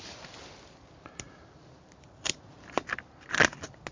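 Clear sticky polythene repair tape crackling as it is pulled off the roll and pressed onto the polytunnel's plastic sheet: a soft hiss in the first second, then a few short sharp crackles, the loudest about three and a half seconds in.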